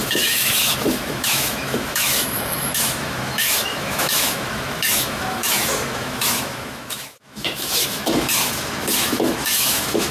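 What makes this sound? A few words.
wok stirring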